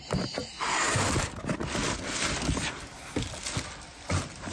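Cardboard box and plastic packaging being handled and unpacked: crinkling and rustling, loudest about a second in, with scattered light knocks.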